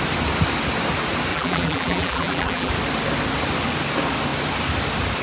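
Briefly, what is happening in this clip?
Steady rain falling, an even hiss.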